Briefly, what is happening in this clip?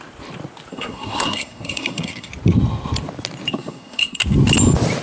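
Light metallic clicks and taps of a lawnmower spark plug being handled: the old plug taken out and a new one threaded into the engine by hand.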